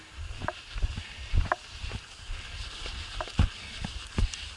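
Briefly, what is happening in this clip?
Mountain bike moving over packed snow: a steady hiss from the knobby tyres, with frequent irregular knocks and rattles as the bike jolts over bumps.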